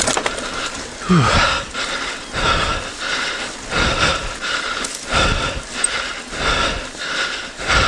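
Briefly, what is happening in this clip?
Mountain bike riding a dirt jump trail, heard from an on-bike action camera: dense wind and tyre noise with chain and frame rattle.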